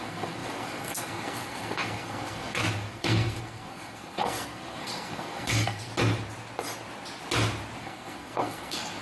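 A heavy cleaver striking garlic cloves on a wooden cutting board: about ten sharp knocks at uneven intervals, the loudest about three seconds in.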